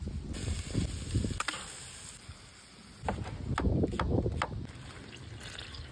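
Rabbit pieces going into a hot skillet of fat with a brief sizzle, then a knife chopping red onion on a plastic cutting board: about four sharp knocks a little over two and a half seconds in, over a low rumbling noise.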